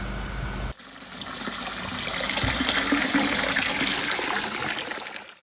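Water trickling and splashing, starting abruptly about half a second in, building up over a couple of seconds and stopping suddenly shortly before the end.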